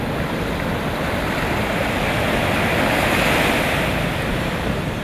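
Ocean surf breaking and washing up a sandy beach: a steady rush that swells about midway and eases near the end.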